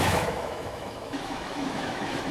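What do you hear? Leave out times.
AP Express crossing on the adjacent track at speed, heard from the open door of a moving train.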